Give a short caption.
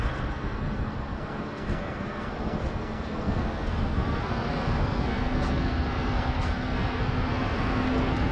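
A vehicle driving along a wet, rough dirt track: its engine running with a steady hum that rises slightly in pitch, under a constant rush of tyre and wind noise on an outside-mounted microphone.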